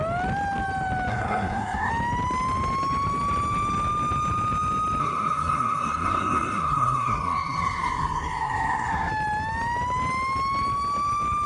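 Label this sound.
siren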